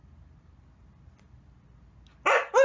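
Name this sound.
dog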